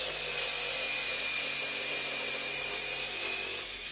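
Electric jigsaw cross-cutting a 2x4: the motor starts abruptly and runs at a steady pitch as the blade saws through the wood, then stops as the cut finishes at the end.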